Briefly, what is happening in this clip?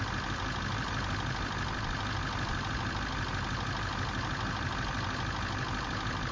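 Ford 7.3 Powerstroke turbo-diesel V8 idling steadily with its diesel clatter, running on freshly replaced injectors. A steady whine sits above the engine note.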